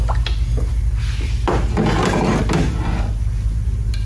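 Irregular knocks and clunks of a 6L90E transmission valve body and metal parts being handled and set down on a steel workbench, over a steady low hum.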